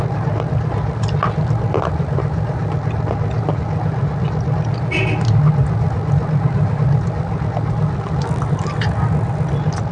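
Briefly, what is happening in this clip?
Close-miked chewing of crisp chips.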